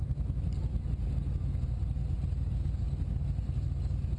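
Powerboat engine running at slow, idle-speed cruising: a steady low rumble.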